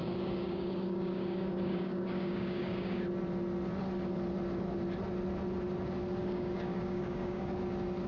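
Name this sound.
jet ski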